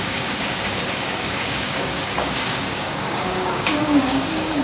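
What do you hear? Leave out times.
Curry sauce sizzling and simmering in a nonstick pan on a gas burner while a wooden spatula stirs it.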